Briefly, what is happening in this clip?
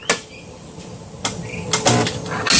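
MIG welder stitch-welding the sheet steel of a car's centre post and rocker.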